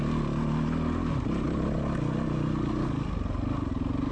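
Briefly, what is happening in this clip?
Yamaha WR450F's single-cylinder four-stroke engine running under way on a dirt trail.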